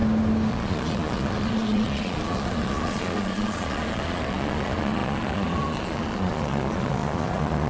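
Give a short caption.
Heavy trucks and other road traffic passing on a busy road, engines running over steady tyre noise.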